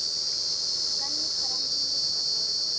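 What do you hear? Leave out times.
Steady high-pitched chorus of insects, with a few faint bird chirps.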